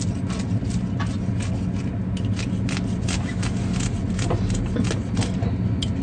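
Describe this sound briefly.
Knife scraping the scales off a whole milkfish: a rapid, irregular run of short scratchy clicks.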